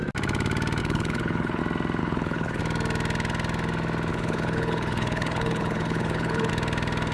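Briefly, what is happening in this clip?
Single-cylinder diesel engine of an old Kubota RT120 two-wheel walking tractor running steadily under load as it pulls a trailer loaded with rice sacks through a muddy rice field.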